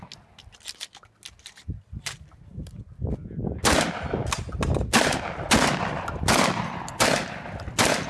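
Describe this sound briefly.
Benelli M2 semi-automatic shotgun fired in quick strings.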